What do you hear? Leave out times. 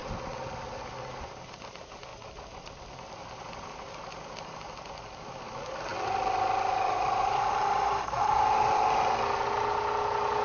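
Martin Balis twin-cylinder model steam engine running steadily under steam, a constant mechanical hum.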